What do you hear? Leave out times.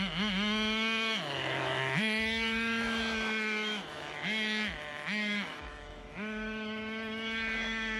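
Small nitro glow engine of a Tamiya TNS-B radio-controlled car running at high revs, its pitch dipping briefly and coming back several times.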